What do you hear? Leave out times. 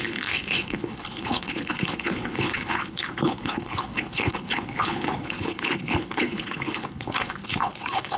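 Close-miked biting and chewing of a thick, whole seared beef steak held in the hand: meat torn off with the teeth and chewed wetly, in a dense irregular run of small clicks and crackles.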